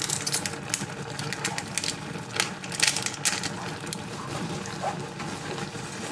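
Noodles in sauce with cheese sizzling and spattering in a frying pan: a dense crackle with sharper pops now and then.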